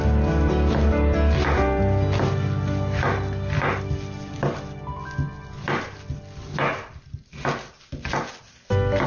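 Chef's knife chopping onion, then sweet potato, then green onion on a bamboo cutting board: separate sharp knocks of the blade through the vegetable onto the board, roughly one or two a second.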